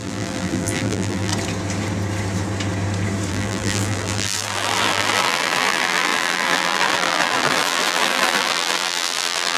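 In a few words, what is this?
car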